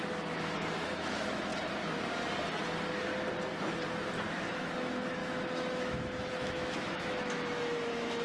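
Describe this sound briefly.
Volvo EC 360 long-front demolition excavator's diesel engine and hydraulics running steadily under load, with a steady whine held throughout, as the long boom works its crusher attachment.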